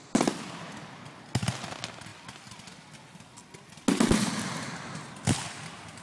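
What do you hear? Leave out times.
Aerial fireworks bursting.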